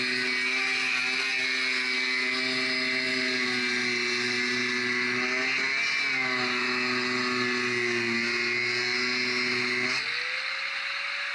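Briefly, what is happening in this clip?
Electric angle grinder sanding a wooden boat frame: a steady motor whine over the hiss of the disc on the wood.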